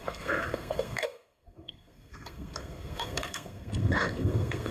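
Alligator-clip test leads being unclipped and reclipped onto the wire leads of LEDs: scattered small sharp clicks with faint handling rustle, and a short dead-quiet gap a little after a second in.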